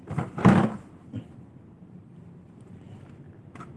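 A cloth wrapping being pulled out of a plastic bucket, rustling and scraping against the rim, with a couple of light knocks.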